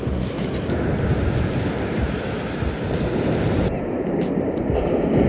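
Ocean surf breaking on the beach, with wind buffeting the microphone: a steady, rough rush of noise.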